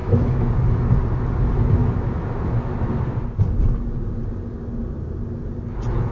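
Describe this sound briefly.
Steady road noise heard from inside a car cruising on a freeway: a low rumble of tyres and engine.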